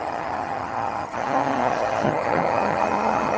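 Electric countertop blender running steadily, puréeing red-flesh dragon fruit with milk into a smooth liquid. The motor's pitch dips briefly and recovers about two seconds in.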